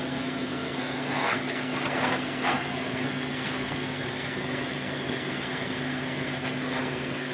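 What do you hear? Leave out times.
Electric desk fan running with a steady hum.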